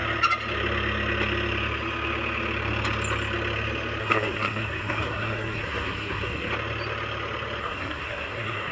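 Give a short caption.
Case 851EX backhoe loader's diesel engine running steadily as its backhoe bucket pulls a concrete mixer, with a few sharp knocks at intervals.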